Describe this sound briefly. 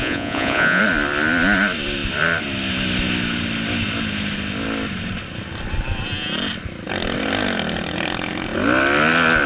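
Motocross dirt bike engine heard close up while riding, its pitch repeatedly climbing under throttle and dropping back as the rider shifts and brakes, with a few short knocks.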